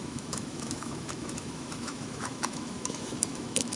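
Small plastic kit parts clicking and tapping faintly as a model shelter's roof piece is worked onto its thin pillars, with a few sharper clicks near the end. The roof is not seating, which the builder suspects is a mismatch between the sizes of the pegs and holes.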